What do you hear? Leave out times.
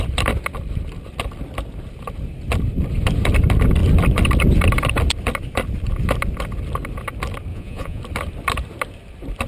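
Downhill mountain bike running fast over a rough dirt singletrack: tyres on loose dirt, with constant rattling and clattering over bumps and roots, and wind buffeting the camera's microphone in low rumbling surges.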